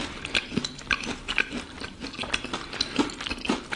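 Crisp crust of a gato patate (sweet potato dumpling) crackling and tearing as it is pulled apart by hand, a string of small irregular crackles and clicks.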